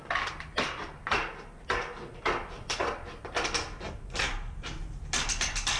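Hand-held metal snips cutting a round hole through ribbed metal roofing panel, a sharp crunching snip about three times a second, coming faster near the end as the cut-out disc comes free. A steady low rumble runs underneath.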